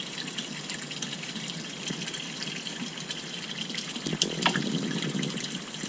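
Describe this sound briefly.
Water pouring from a pipe into a pond, a steady splashing stream.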